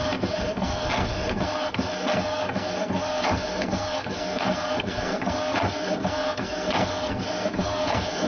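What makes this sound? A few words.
machine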